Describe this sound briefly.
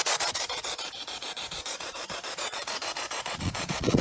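Spirit box sweeping through radio frequencies.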